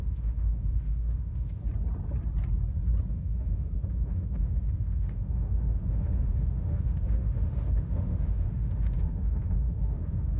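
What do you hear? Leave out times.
Car driving down a gravel road, heard from inside the cabin: a steady low rumble of tyres and engine, with a few faint clicks scattered through.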